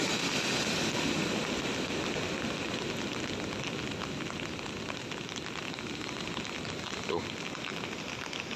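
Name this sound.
ocean surf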